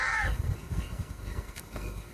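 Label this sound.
crow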